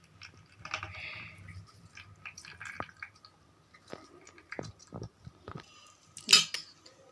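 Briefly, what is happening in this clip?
Soft wet squelching and dripping as whey is squeezed by hand out of fresh chhena curds wrapped in a muslin cloth, with scattered small clicks.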